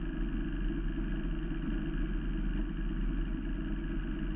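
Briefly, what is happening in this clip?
Outboard engine of an Allison Grand Sport speedboat running steadily at low speed close to the microphone.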